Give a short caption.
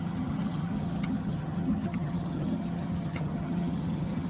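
Snowmobile engine running steadily as it travels along a snow trail, a continuous low drone.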